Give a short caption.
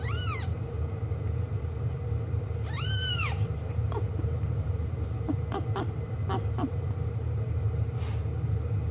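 Bengal kittens a few days old mewing.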